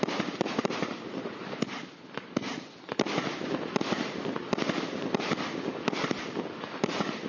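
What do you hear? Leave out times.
Furor 'Extra Warm' FC30120-2 firework cake, 120 shots of 30 mm calibre, firing.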